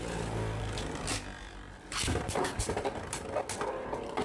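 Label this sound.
spinning top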